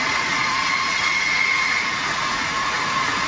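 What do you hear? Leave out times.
Diamond wire saw with a Volter-type diamond wire dry-cutting a steel H-beam: a steady high whine over a hiss as the wire runs through the steel. The cut goes smoothly without the wire catching.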